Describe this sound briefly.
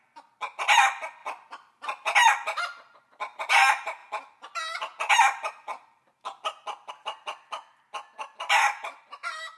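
Chickens clucking and cackling: runs of quick clucks that each build to a louder squawk, over and over.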